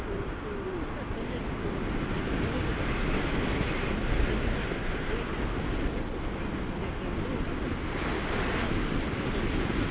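Wind rushing and buffeting over the camera microphone during a tandem paraglider flight, a steady loud rumble.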